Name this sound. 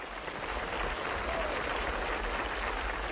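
audience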